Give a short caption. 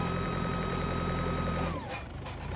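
Heden 4-ton rough-terrain forklift's engine running while the hydraulics tilt the forks, with a steady whine over the engine hum.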